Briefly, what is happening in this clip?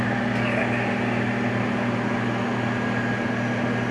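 Steady low machine hum with a faint high whine above it, from an electrical appliance running in the room.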